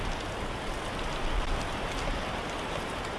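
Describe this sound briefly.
Loud, steady noise on the outdoor nest camera's microphone, with irregular low rumbling bumps and a few faint ticks.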